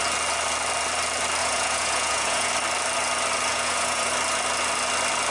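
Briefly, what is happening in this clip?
Film projector running steadily: an even mechanical whir with hiss and a constant hum, no change throughout.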